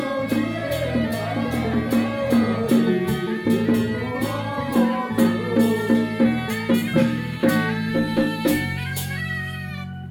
Qingshui District, Taichung - funeral ceremony
Traditional funeral ceremony in Taiwan, Zoom H4n + Soundman OKM II